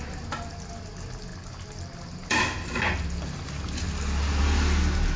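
A spoon stirring thick curry gravy in a metal kadhai, knocking twice against the pan about two and a half seconds in, the first knock the louder. A low rumble builds near the end.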